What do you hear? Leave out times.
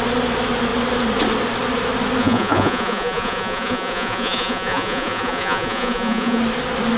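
A honey bee colony buzzing steadily as its chimney nest is opened. A few louder buzzes sweep up or down in pitch, with occasional knocks.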